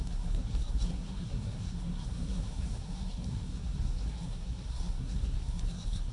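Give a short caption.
Inside a moving car's cabin: a steady low rumble of road and engine noise while driving on a wet road.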